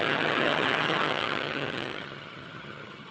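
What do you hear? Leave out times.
Ocean waves breaking and washing in.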